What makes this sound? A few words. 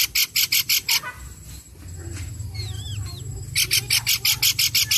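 babbler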